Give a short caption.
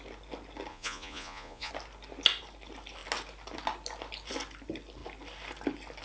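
Close-miked eating of spicy chicken feet by hand: chewing and biting, with many short sharp clicks scattered irregularly throughout.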